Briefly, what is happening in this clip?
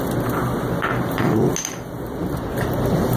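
German Shepherd puppies playing, with scattered short barks and yips and a few knocks.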